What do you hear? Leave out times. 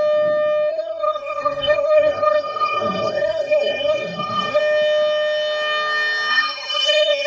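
American Signal RM-130 rotating electromechanical tornado siren sounding a steady tone on a test. The tone holds one pitch while its loudness swells and fades as the horn turns toward and away.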